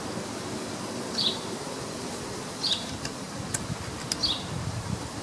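A small bird calling: short, high chirps that fall in pitch, repeated about every one and a half seconds, over a quiet background hiss. A few faint clicks sound in the middle.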